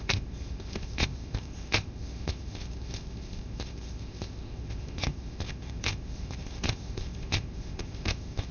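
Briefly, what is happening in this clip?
Donruss basketball trading cards handled and flipped through by hand: irregular sharp clicks and taps of card stock against cards and the table.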